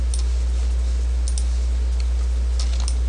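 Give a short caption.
Clicks of a computer mouse and keyboard: scattered single and double clicks at an uneven pace, over a steady low electrical hum.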